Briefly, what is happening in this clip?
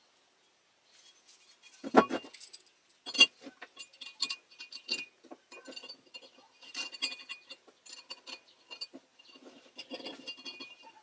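Steel parts of a homemade drill press vise clinking and clicking as they are handled and fitted together.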